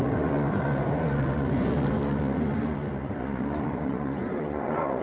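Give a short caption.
Fighter jet flying overhead.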